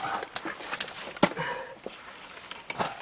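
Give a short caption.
Hiking boots scuffing and knocking on sandstone, with a backpack and trekking poles scraping against the rock, as a hiker scrambles up and back down a narrow chute.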